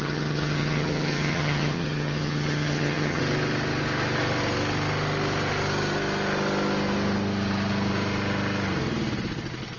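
Honda HRT216 lawn mower's single-cylinder four-stroke engine running steadily as the mower is driven across the grass, with slight shifts in pitch. Near the end the engine is shut off and winds down.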